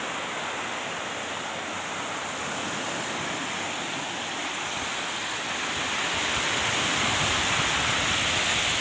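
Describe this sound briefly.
Small waves breaking and washing up onto a sandy beach.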